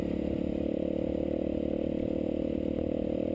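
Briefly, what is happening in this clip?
Enduro dirt bike engine running at steady speed, its pitch rising and dipping slightly a few times, over a constant low rumble.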